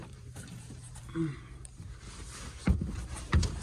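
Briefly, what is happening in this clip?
Knocks and thumps from work on an old air handler being disconnected and removed: a light knock early.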